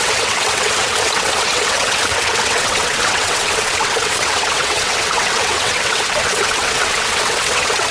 Sound effects > Natural elements and explosions
Creek in the mountains
A stream in the mountains of Crimea Recorded using Tascam Portacapture X8
creek, river, stream, water